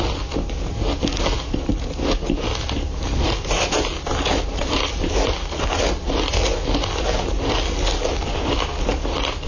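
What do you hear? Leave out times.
Matcha-dusted shaved ice crunched between the teeth, a dense run of crackling crunches, along with a metal spoon scraping and digging through the ice in the bowl. A steady low hum runs underneath.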